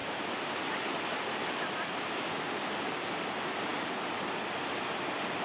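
Waterfall cascading over boulders: a steady, full rush of falling water.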